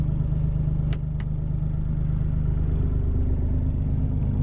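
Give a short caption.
Komatsu WA20-2E wheel loader's 1,200 cc three-cylinder diesel idling, heard from inside the cab.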